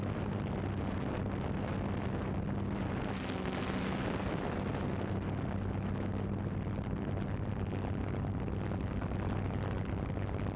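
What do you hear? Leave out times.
Quadcopter drone's motors and propellers droning steadily, a buzzing hum that shifts pitch a few times, with wind rushing over the microphone.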